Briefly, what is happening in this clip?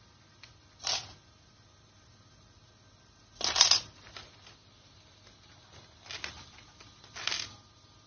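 A four-legged walking robot's hobby servos whirring in short bursts as it lifts and sets down its legs one at a time, with loose Lego bricks clattering under its feet. There are seven separate bursts.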